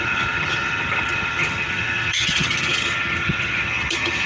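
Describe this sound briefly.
Steady low hum with a few steady tones in it, broken by four short, sharp clicks spread through.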